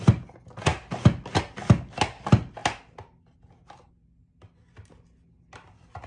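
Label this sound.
mandoline slicer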